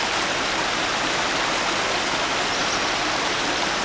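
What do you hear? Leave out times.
Small brook of water pouring from a metal spout and splashing down over rocks: a steady rush.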